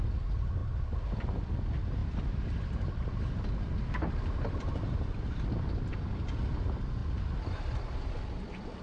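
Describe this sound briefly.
Wind buffeting the microphone on a small open boat at sea, a heavy low rumble.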